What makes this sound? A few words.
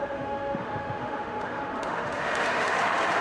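applause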